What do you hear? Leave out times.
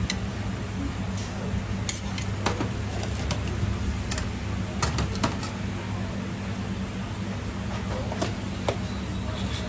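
Noodle-stall kitchen sounds: a steady low hum from the cooking equipment, with scattered sharp clinks and knocks of metal noodle strainers and utensils against the steel noodle cooker and bowls.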